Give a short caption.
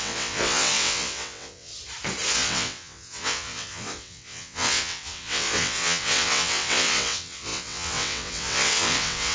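Foam packing wrap and plastic sheeting rustling and crinkling in irregular bursts as they are pulled and handled.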